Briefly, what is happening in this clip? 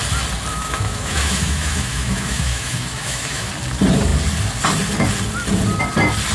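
Chopped fresh tomatoes sizzling in a hot nonstick sauté pan with fried onion and garlic while a silicone spatula stirs them.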